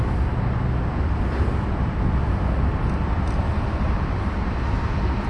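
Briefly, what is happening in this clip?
Steady roar of road traffic from the freeway overpass.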